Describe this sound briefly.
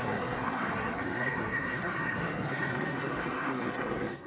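Military jet engines running as aircraft taxi on the runway: a steady high whine over a broad rush.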